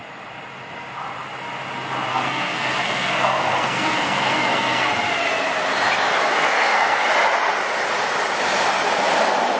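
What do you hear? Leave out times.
Class 66 diesel-electric locomotive with its EMD two-stroke engine passing at speed with a container freight train.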